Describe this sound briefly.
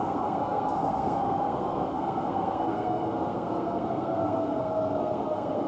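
Hankyu 9300-series electric train running, heard from inside the front car: steady rolling rumble with the traction motors' whine slowly falling in pitch as the train slows, as when braking into Takatsuki-shi station.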